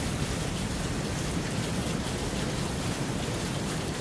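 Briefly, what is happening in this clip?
Rain falling steadily.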